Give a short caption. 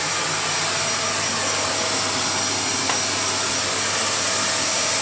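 Dyson Cinetic Big Ball Animal canister vacuum cleaner running steadily, a constant rush of airflow with a steady motor whine, while its brush tool sucks along the edge of a hard floor.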